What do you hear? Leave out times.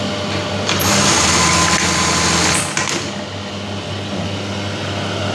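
Brother 814 industrial buttonhole sewing machine running.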